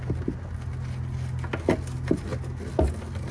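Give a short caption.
Irregular metallic clicks, clinks and knocks of hand tools and bolts as two bolts are worked loose from the back of a mounting bracket.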